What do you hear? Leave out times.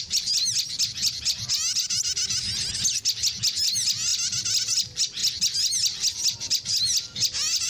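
A mixed bird-lure recording: sooty-headed bulbuls calling in agitated alarm together with sunbird and prinia chirps, a dense, loud chatter of rapid high notes with no break.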